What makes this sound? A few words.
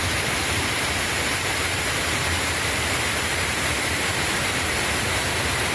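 air blow gun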